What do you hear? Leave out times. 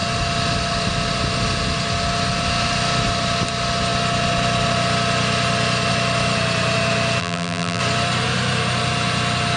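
The Dodge Ram 5500's 6.7-litre inline-six turbo diesel idling steadily.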